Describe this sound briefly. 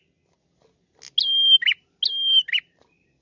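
Caged prenjak calling: sharp, high notes in quick groups of two or three, each note dropping in pitch.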